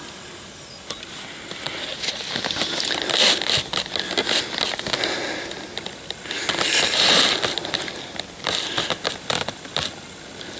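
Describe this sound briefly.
Close rustling and crinkling handling noise, studded with many small sharp clicks, coming in irregular bursts.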